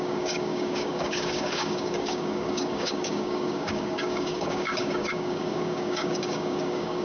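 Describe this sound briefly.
Plastic 3D-printer filament spools being handled and slid onto plastic pipe axles in a homemade drying rack: scattered light clicks, knocks and scrapes.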